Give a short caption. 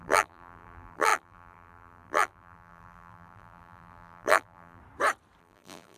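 A coyote caught in a foothold trap barking at the trapper.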